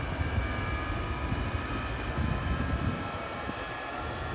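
Bone Shaker jet truck's jet engine running at idle: a steady rush with a faint high turbine whine over it.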